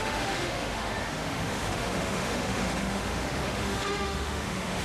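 City street traffic: cars and vans running past with a steady low engine rumble, and a short high-pitched sound about four seconds in.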